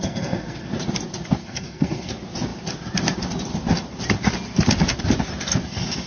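A horse's hoofbeats on soft arena sand as it canters in a circle on a lunge line. The hoofbeats are soft and irregular, louder as the horse passes close about five seconds in and again near the end.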